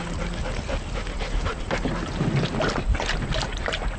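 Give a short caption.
Dogs panting.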